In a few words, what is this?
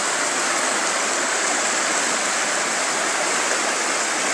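river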